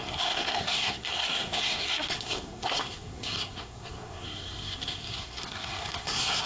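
Paper rustling and scissors snipping as a printed sheet of sublimation transfer paper is handled and trimmed, in short irregular scraping strokes that grow quieter about halfway through.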